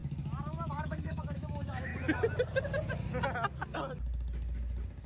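A vehicle engine runs steadily under some talking and fades out about three and a half seconds in. Then wind buffets the microphone twice near the end.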